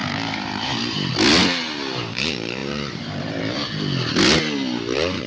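Motocross dirt bike engine revving up and down over and over as the bike rides by close. Two short, loud blasts stand out, about one and a half seconds in and again near four and a half seconds.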